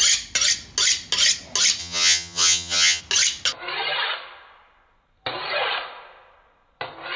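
Kitchen knife being honed on a sharpening steel, blade scraping along the rod. About a dozen quick strokes come in the first three and a half seconds, then three slower, drawn-out strokes about a second and a half apart.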